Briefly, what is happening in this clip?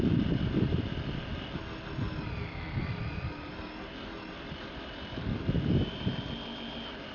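Traxxas Summit RC truck's electric motor and gears whining as it drives over a dirt track, the whine rising and falling in pitch with the throttle.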